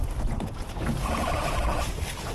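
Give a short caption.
Wind buffeting the microphone aboard a small sailing boat.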